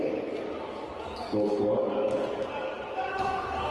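Futsal ball thudding and bouncing on an indoor court, with men's voices calling out in the hall.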